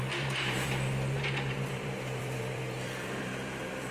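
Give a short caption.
A machine running steadily at an even speed, a low engine- or motor-like hum.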